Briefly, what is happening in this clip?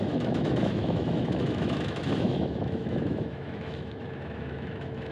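Wind rushing over the microphone with a steady low rumble beneath it, the level swelling and easing unevenly.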